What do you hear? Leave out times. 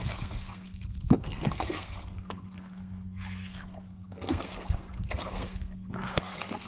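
A hooked redfish thrashing and splashing at the water's surface beside a kayak during the fight, in uneven bursts with brief lulls, under a steady low hum.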